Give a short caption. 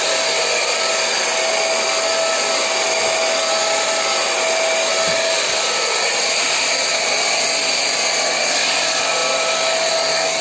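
Handheld electric hair dryer blowing steadily: an even rush of air over a constant motor whine.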